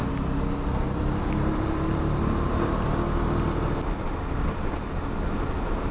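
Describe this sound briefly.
Motorcycle engine running on the road with heavy wind rush on the microphone; the engine note rises and falls gently as the throttle changes.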